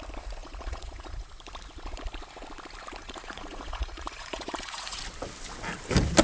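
Water sloshing and trickling against the side of a kayak, with many small rapid ticks and a louder splash near the end.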